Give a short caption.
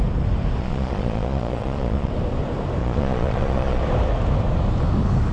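Steady rumble of wind and road noise from a moving car, with wind buffeting the microphone.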